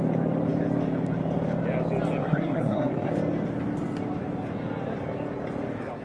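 A vehicle engine running with a steady hum that fades away over the first three or four seconds, under voices.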